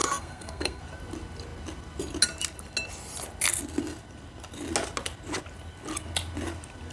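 Metal spoons clinking and scraping against bowls during eating, a handful of sharp clinks spread through, with chewing between them.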